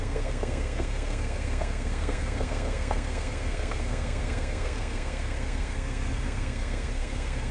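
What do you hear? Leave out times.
Heavily loaded motorcycle being ridden, its engine running steadily under a constant low rumble.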